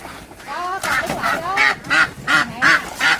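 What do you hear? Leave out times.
Ducks quacking loudly.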